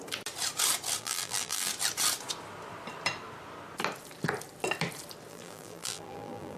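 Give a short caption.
Kitchen work sounds: a sharp knock.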